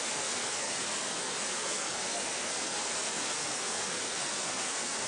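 Steady, loud rush of whitewater river rapids: water tumbling over rocks in an even, unbroken roar.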